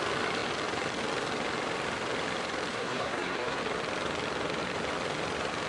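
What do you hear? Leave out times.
Steady rushing roar of waves breaking at a river mouth, mixed with the running engine of a wooden fishing boat crossing the surf.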